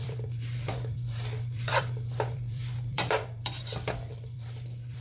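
A plastic slotted spoon stirring mini marshmallows in a metal pot, scraping and knocking against the pot with a few sharper knocks about halfway through. A steady low hum runs underneath.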